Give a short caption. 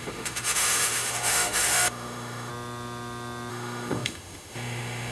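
Handheld resistance spot welder buzzing steadily as the current is held through its copper tongs, spot-welding a sheet-steel mounting plate onto the firewall panel.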